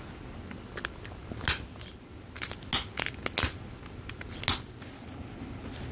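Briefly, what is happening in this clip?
Pressure flaking a stone drill bit: a pressure flaker's tip pressed against the stone's edge, each flake popping off with a sharp click.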